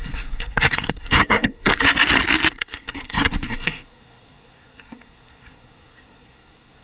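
Handling noise of a camera resting on infield dirt: dense scraping and crackling with low rumbling thumps as it is shifted, cutting off suddenly about four seconds in and leaving only a faint background hiss.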